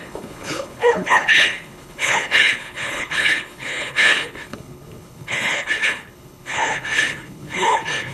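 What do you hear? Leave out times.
A girl crying.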